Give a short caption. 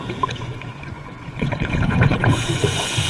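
Scuba diver breathing through a regulator underwater.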